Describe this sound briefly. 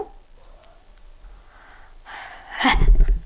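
A person sighing and breathing hard.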